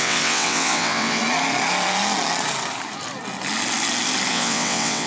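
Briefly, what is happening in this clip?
Demolition derby car engines revving up and falling back again and again over a steady din of crowd noise.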